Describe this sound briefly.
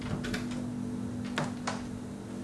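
Sharp metallic clicks and rattles from the front door's lock and handle being worked to open it.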